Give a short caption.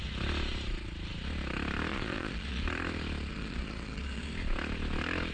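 Motocross bike engine racing around a dirt track, its pitch rising and falling again and again as the rider opens and closes the throttle through the corners and straights, heard from the rider's helmet camera.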